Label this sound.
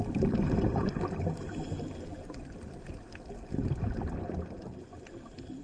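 scuba bubbles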